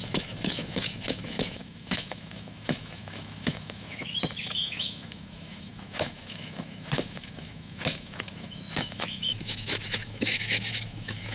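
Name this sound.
digging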